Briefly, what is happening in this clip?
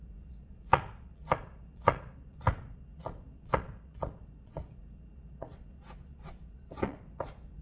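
Large kitchen knife chopping onion on a wooden cutting board.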